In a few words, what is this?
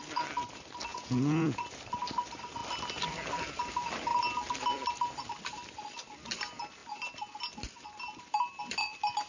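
sheep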